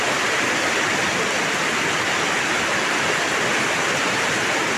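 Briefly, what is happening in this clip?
Steady rush of flowing stream water over rocks.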